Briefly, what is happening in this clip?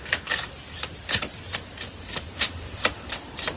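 A tarot deck being shuffled by hand.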